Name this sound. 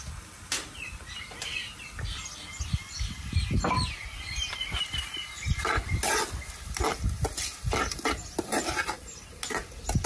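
ladle and wok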